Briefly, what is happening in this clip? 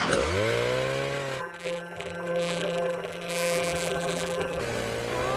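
Chainsaw engine running and revving, its note wavering up and down.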